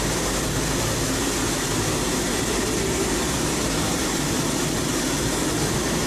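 Steady hiss with a faint low hum beneath it: the even background noise of a machine shop.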